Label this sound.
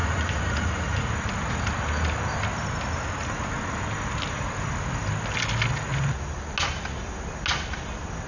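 hammer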